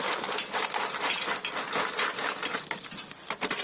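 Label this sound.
coal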